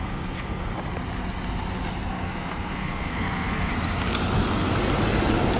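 A car moving slowly close by, engine and tyre noise with low wind rumble on the phone's microphone, growing louder as it comes near.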